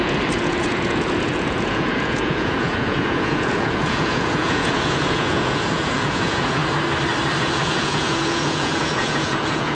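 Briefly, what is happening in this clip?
Freight train hauled by a DB class E94 electric locomotive rolling past.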